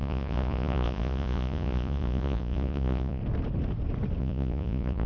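Heavy wind buffeting on a bonnet-mounted camera's microphone as a Mazda MX-5 NB drives at road speed, with steady low road and engine noise underneath.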